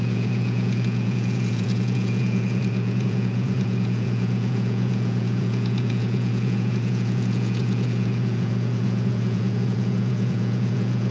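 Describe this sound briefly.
A few handling clicks.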